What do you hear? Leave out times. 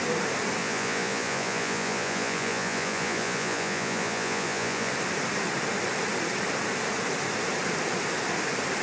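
Water pouring over the spillway of a low river dam: a steady, unbroken rush of falling water.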